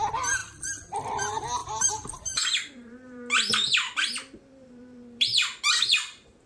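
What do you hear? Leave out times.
A dog chewing a squeaky ball toy: sharp high squeaks in quick groups of two or three.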